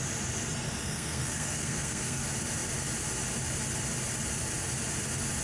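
Hot air rework station nozzle blowing a steady hiss of hot air onto a circuit board chip to melt its solder.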